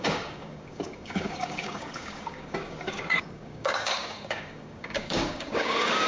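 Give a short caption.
Knocks and clatter of bottles, a steel milk pitcher and cups being handled on a kitchen counter.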